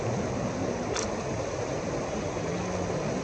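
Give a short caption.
Steady rush of flowing river water.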